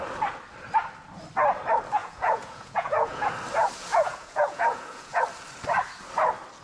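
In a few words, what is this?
dog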